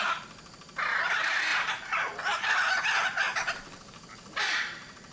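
Hyacinth macaw giving loud, harsh squawks in several bursts: a short call, then two drawn-out calls of about a second each, and a short sharp call near the end.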